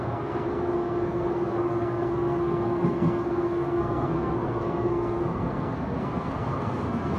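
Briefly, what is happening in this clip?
Running noise of an Odakyu 2000 series electric commuter train heard from inside the carriage.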